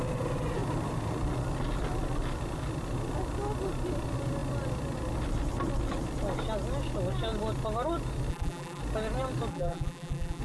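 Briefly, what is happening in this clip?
Dashcam audio from inside a moving car.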